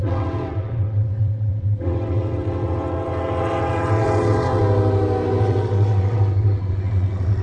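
Air horn of Union Pacific 1989, an EMD SD70ACe locomotive, sounding a short blast and then a long one. The long blast drops slightly in pitch as the locomotive passes close by, over the low steady rumble of the passing diesel locomotives.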